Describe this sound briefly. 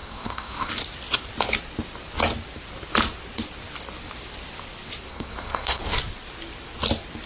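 Thick slime being pressed, squeezed and pulled by hand, giving irregular sharp crackles and pops.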